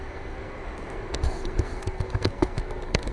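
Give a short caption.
Typing on a computer keyboard.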